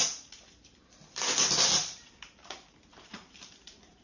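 Gift wrapping and packaging rustling and crinkling as it is handled, loudest in a half-second burst a little over a second in, followed by small clicks and taps.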